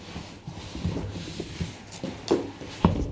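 Large cardboard shipping box being lifted and slid up off an electric unicycle, its sides rubbing and scraping, with a few sharp knocks near the end.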